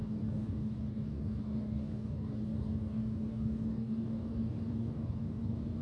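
Steady low room tone with a faint steady hum running under it.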